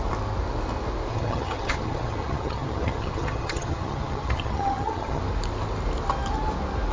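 A person chewing food close to the microphone, with sharp crackles and clicks scattered throughout, over a steady low hum.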